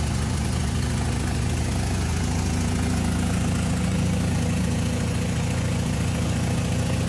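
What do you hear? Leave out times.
Engine converted into an air compressor, running at idle.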